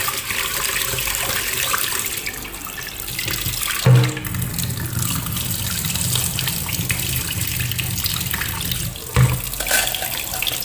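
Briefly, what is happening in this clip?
Kitchen tap running into a rice cooker's inner pot in a stainless steel sink while rice is washed and stirred by hand.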